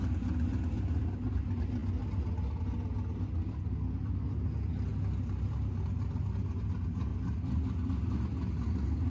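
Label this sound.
race car engine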